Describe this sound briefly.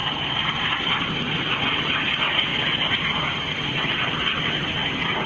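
Steady rushing noise aboard a sailboat under way, wind and water on the microphone, with a low, even hum underneath.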